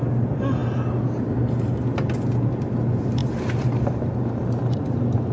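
Steady low rumble and hum inside a moving Taiwan High Speed Rail train carriage, with a few light clicks of chopsticks against a bento box.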